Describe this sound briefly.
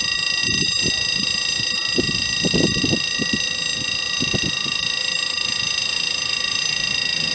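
Steam locomotive 140 C 314, a 2-8-0, approaching.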